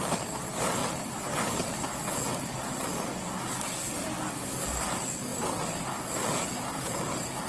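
Handheld butane blowtorch running with a steady rushing flame noise, searing gochujang-marinated pork belly in a pan to give it a charred fire flavour.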